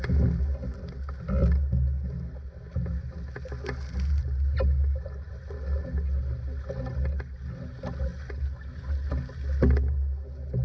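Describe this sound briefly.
Outrigger sailing canoe moving fast through choppy water: water rushing and splashing along the hull, with wind buffeting the microphone in a loud, pulsing low rumble. Now and then there are sharp slaps of waves and spray.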